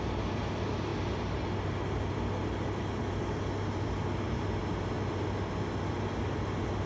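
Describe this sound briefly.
Steady cockpit noise of an ATR 72-600 turboprop airliner on final approach: the even drone of its two turboprop engines and propellers, with a low hum under a wash of airflow hiss.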